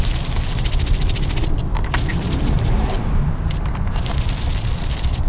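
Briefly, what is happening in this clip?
A screwdriver backing loosened screws out of an IAC valve on an aluminium throttle body: faint scraping and scattered light metal clicks over a low steady hum.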